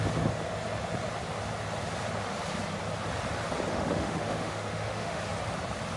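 Cat 6015B hydraulic mining excavator running steadily while it digs, its engine a constant low sound under heavy wind noise on the microphone.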